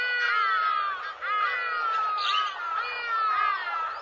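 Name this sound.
bird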